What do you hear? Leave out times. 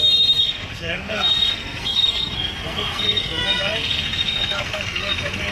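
Busy street traffic with vehicle horns honking again and again, over men's voices.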